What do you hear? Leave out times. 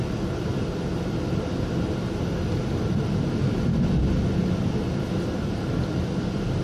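Cabin noise inside a moving GYSEV Ventus electric train: a steady rumble of wheels on rails with a faint hum.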